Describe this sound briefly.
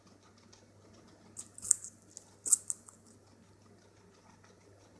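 Raw carrot crunched between a small pet's teeth.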